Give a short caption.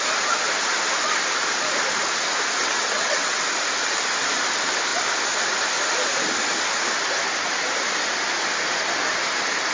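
Waterfall pouring into a rock pool: a steady rush of falling water that does not let up.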